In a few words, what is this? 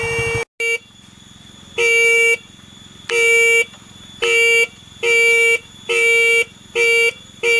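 motorcycle horn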